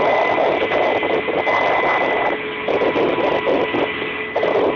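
Kamov Ka-26 helicopter in flight, heard from inside the cabin: its twin radial piston engines and coaxial rotors run loudly as a steady drone with a constant whine and a fast, uneven flutter.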